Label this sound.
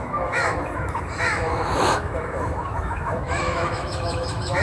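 crow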